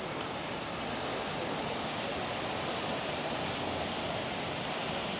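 Steady hiss of a rainy city street: traffic and rain on wet pavement, with no single sound standing out.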